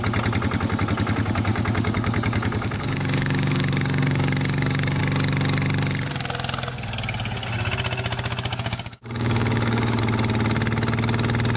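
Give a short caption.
Single-cylinder diesel engine of a two-wheel rice-paddy tractor running hard under load as its iron cage wheels churn through flooded mud, a loud, rapid, steady chugging. The sound shifts abruptly a few times.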